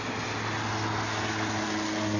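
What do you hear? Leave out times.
Turboprop airliners (an ATR 72 and De Havilland Canada Dash 8-400s) flying low overhead: the steady drone and hum of their propellers and engines.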